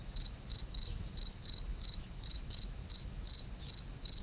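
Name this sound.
cricket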